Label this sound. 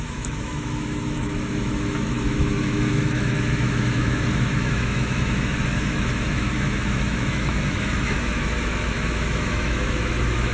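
rumble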